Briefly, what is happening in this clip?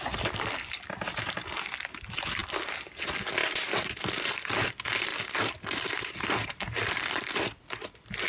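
Slime being squeezed and stretched by hand, making a dense run of small crackles and pops.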